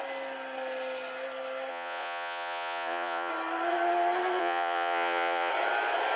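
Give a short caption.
Onboard recording of a racing motorcycle's engine played back through a laptop.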